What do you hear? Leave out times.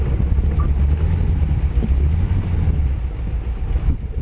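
Rock-crawler buggy engine running at low speed and revving up and down unevenly as the buggy crawls up rock ledges.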